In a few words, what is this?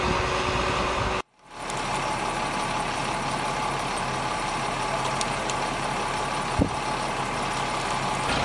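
vehicle engine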